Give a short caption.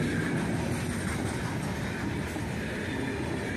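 Freight train wagons rolling past close by: a steady rumble and clatter of steel wheels on the rails, with a high whine from the wheels.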